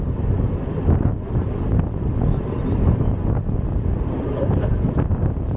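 Steady rumble of a Mumbai suburban local train running fast, heard from on board, with wind buffeting the microphone and a few faint clacks from the wheels.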